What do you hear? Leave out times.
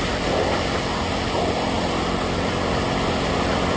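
A vehicle on the move: steady engine hum under a loud, even road noise.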